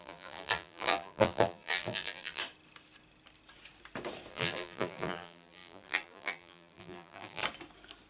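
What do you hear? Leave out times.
Clear acrylic die-cutting plates and paper scraps handled on a craft mat: a run of clicks, taps and rustles.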